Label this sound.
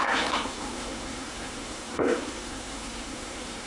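applause and dart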